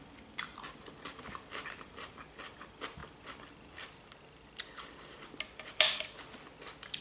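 Chewing and crunching of fresh vegetable salad (lettuce, cucumber, tomato, onion) as a run of short crisp crunches, the loudest about five and a half seconds in.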